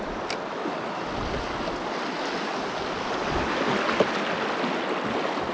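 River current rushing steadily around a drifting kayak, with a light tap about four seconds in.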